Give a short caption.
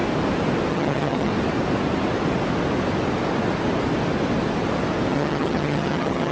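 Continuous white noise for sleep: an even, unchanging hiss weighted toward the deeper end, with no separate drops, gusts or events.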